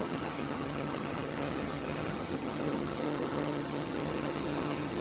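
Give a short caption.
Fishing boat's engine running steadily.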